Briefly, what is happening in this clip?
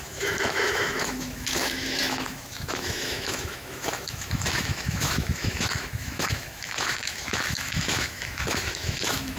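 Footsteps crunching on a trail of dry fallen leaves at a steady walking pace, a quick run of short crackling steps.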